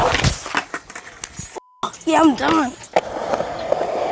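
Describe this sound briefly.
Skateboard wheels rolling on concrete, ending in a sharp clack as the board hits the ground on a bailed backside heelflip down a stair set.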